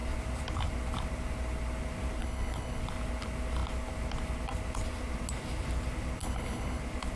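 Irregular sharp clicks from a computer mouse as the map is being navigated, over a faint steady hum.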